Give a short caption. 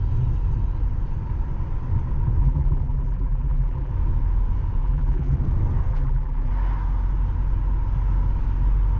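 Car driving along a road: a steady low rumble of engine and tyres.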